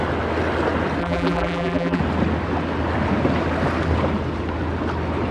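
Sea water lapping and washing against a rocky shore, with wind, as one steady, even wash of noise.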